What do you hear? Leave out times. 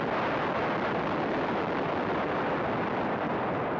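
Race car at about 60–80 mph, recorded from a camera mounted outside on its bodywork.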